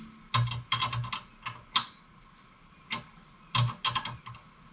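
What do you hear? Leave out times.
Hand ratcheting wrench clicking in quick runs with short pauses between them, as a nut is turned on a rear sway bar link bolt.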